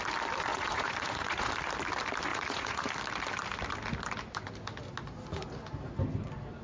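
Audience in the stands applauding a marching band, dense clapping at first that thins to scattered claps about halfway through.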